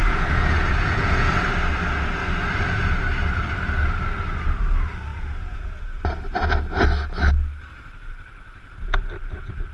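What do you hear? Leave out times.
Wind rushing over a helmet-mounted camera, with a Kawasaki Ninja 250's parallel-twin engine running at road speed.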